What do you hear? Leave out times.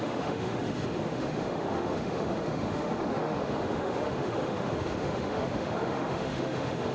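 Steady, loud wind rush on the microphone from riding on a motorcycle at road speed, with the motorcycle's engine running underneath.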